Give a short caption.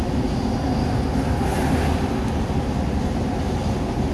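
Steady engine and road noise heard inside a vehicle's cabin at highway speed: a low, even drone.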